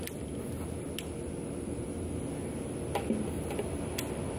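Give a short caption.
Scattered light clicks and a few sharper knocks from a baitcasting rod and reel being worked while a lure is flipped at targets.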